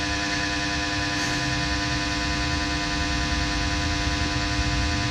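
A steady electrical hum with a buzz, one unchanging low tone with many even overtones above it; nothing else stands out.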